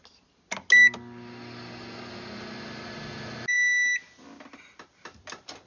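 Toshiba microwave oven: a click and a short button beep about half a second in, then the oven running with a steady hum for under three seconds. The hum stops and a longer beep sounds around three and a half seconds in. Light clicks and handling noises follow.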